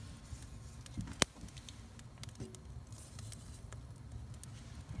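Kindling fire crackling in a wood-stove firebox, with scattered small pops and one sharper crack about one and a half seconds in, over a low steady rumble. The crackling is the sign that the wood is starting to catch.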